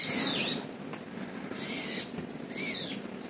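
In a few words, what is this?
bird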